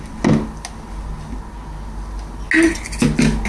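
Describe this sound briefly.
Electric hand mixer whipping egg whites and sugar in a bowl, its beaters clacking irregularly against the bowl.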